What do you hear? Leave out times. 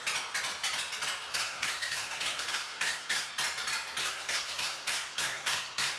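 Honda VTX 1300's V-twin engine idling steadily through aftermarket exhaust pipes, a rapid, even pulsing beat.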